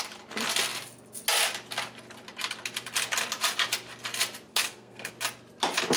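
Quarters clinking against each other and a plastic coin tray as they are counted out by hand: a quick, uneven run of small metallic clicks with a few longer rattles. A faint steady hum lies underneath.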